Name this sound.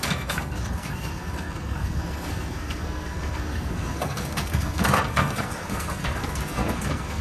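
boat engine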